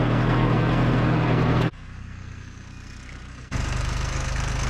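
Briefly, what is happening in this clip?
Jinma LD254 compact tractor's diesel engine running steadily while the tractor drives and pushes backfill dirt with its loader.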